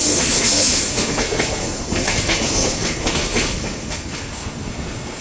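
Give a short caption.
Passenger train running on the track, heard from an open coach doorway.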